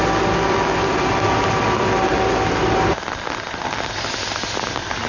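SBB Ae 4/7 electric locomotive standing with a steady hum of several held tones. About three seconds in, the sound cuts to a quieter patter of irregular small clicks.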